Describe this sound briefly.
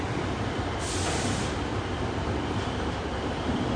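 Freight train of covered bogie hopper wagons rolling past at close range: a steady rumble of wheels on rail.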